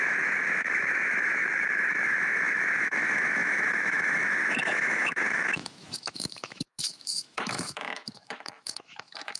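Loud, steady static-like hiss that cuts off suddenly about five and a half seconds in, followed by irregular clicks and crackles.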